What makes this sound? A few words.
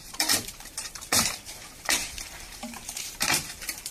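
knocking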